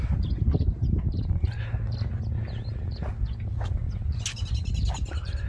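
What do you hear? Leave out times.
Wind noise on the microphone outdoors, a steady low rumble, with short bird chirps now and then.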